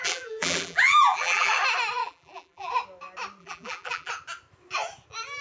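A balloon bursts with a single sharp pop about half a second in, blown up until it gave way. A loud shriek follows straight after, then a long run of laughter.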